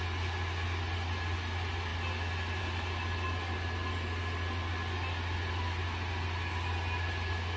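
Steady low hum with a thin, faint high tone above it and a light hiss, unchanging throughout.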